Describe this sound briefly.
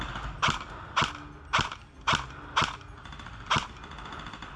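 Airsoft gun shots.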